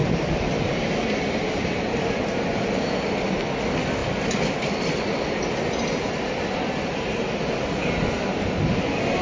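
Steady outdoor ambience heard while walking along a pedestrian street: a continuous low rumble with a few faint ticks.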